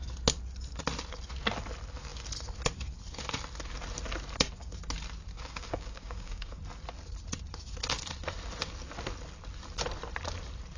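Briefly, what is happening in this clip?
Blocks of gym chalk crushed and crumbled by hand: a continuous dry crunching, with frequent sharp cracks as pieces break and crumbs fall into the powder.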